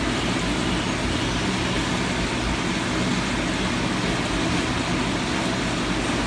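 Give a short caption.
Steady low rumble with a faint hiss, even throughout, with no distinct events.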